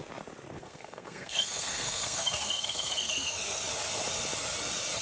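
Powered ice auger boring a hole in the ice: a steady hiss of cutting with a thin, wavering motor whine. It starts suddenly about one and a half seconds in and stops shortly before the end.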